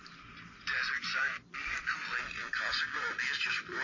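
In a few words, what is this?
radio speaker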